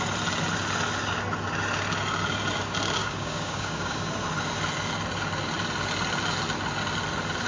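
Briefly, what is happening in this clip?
Wood lathe spinning a palm-wood workpiece while a hand-held chisel cuts into it: a steady scraping over the motor's hum.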